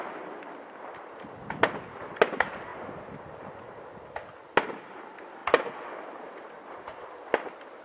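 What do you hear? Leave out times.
Aerial firework shells bursting in a display.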